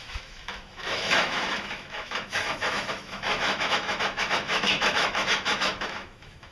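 A hand rubbing wet mortar back and forth over ceramic tiles, in quick scrubbing strokes at about five or six a second. It starts about a second in and stops near the end.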